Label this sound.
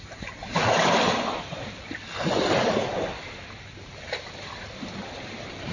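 sea waves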